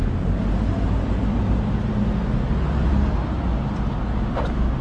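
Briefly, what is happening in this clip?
City street traffic: the steady rumble and hiss of cars and taxis passing on the road.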